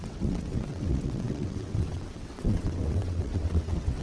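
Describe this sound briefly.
Thunderstorm: steady rain falling throughout.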